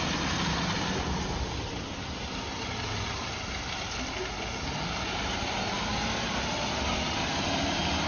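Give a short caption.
Mercedes Econic refuse truck with a Faun Variopress body: a steady hum as the body's hydraulics run, with several short air hisses.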